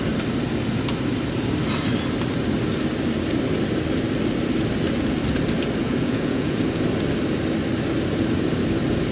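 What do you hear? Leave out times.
Steady road and engine rumble of a moving vehicle, heard from inside its cabin.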